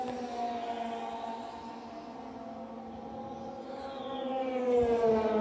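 Open-wheel race car engine heard from a distance, a faint pitched note that dips in the middle and then swells near the end, its pitch falling as the car passes.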